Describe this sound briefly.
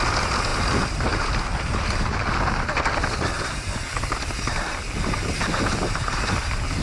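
Wind rushing over an action camera's microphone as a Propain Tyee mountain bike runs fast down a dirt singletrack, with the tyres rolling on the dirt; a steady, loud rumbling noise with brief dips.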